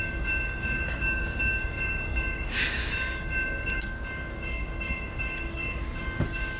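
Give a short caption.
Intermodal freight train of trailers on flatcars rolling past close by: a steady low rumble of wheels on the rails, with a faint steady high whine and a few single knocks.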